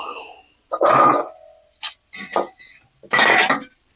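Aluminium beer cans knocking and clinking as they are handled and set down on a wooden bar top: a clunk with a short ring about a second in, and another clatter of cans near the end.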